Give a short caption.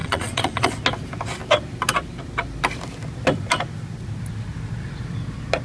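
Flathead screwdriver turning the worm screw of a stainless hose clamp on an aluminium pole.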